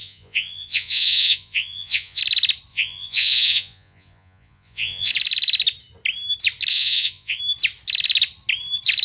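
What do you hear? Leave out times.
Caged tailorbird calling.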